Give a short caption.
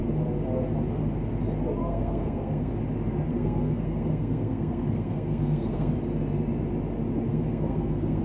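BAe Jetstream 32's Garrett TPE331 turboprop engines running at taxi power, a loud, steady propeller drone.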